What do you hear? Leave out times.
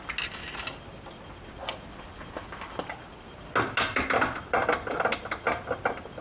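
Intermittent metallic clinks, taps and clatter of hand tools and steel parts being handled while a new part is mounted on a metal lathe.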